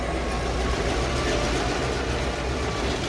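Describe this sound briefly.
Metrolink F59PH diesel locomotive, with its EMD 710 two-stroke engine, pulling a commuter train away from the station, the engine running with a steady low drone.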